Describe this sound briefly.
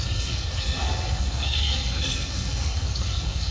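Outdoor ambience.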